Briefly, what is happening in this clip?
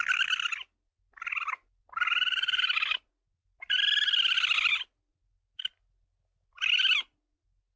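Asian palm civet (musang) calls played as a hunting lure to draw wild civets.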